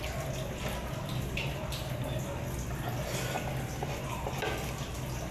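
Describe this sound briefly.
Sporadic clicks and knocks of a person eating by hand from plastic plates, over a steady low hum.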